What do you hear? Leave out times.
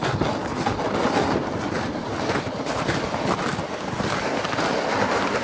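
Footsteps crunching on snow-covered lake ice, a steady run of short crunches as a person walks.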